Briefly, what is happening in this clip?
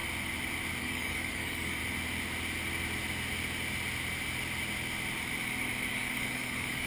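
Steady drone of a small propeller plane's engine and propeller heard inside the cabin in flight.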